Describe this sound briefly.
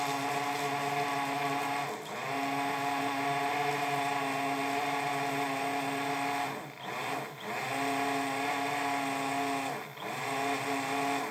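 Single-serve personal blender motor running loud and steady at one pitch, blending a smoothie with frozen banana and crushed ice.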